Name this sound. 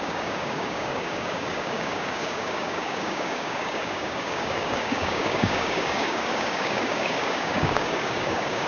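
rapids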